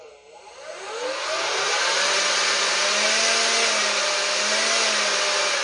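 Lazyboi 20-volt cordless leaf blower's electric motor and fan spinning up about half a second in, then running steadily with a rushing whir and a whine, easing off at the very end.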